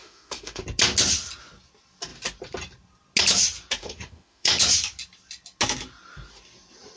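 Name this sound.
nail gun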